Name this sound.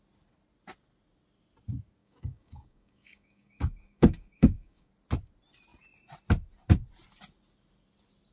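thud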